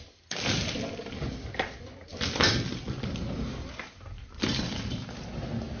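Earth and broken roof debris falling through the timber roof poles and landing on the floor below. It comes in three sudden rushes about two seconds apart.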